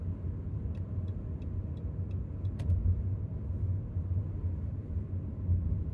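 Cabin noise of a 2018 Dodge Grand Caravan minivan driving on the road: a steady low rumble of tyres and engine. A short run of faint ticks comes about half a second in, and a single sharper click about two and a half seconds in.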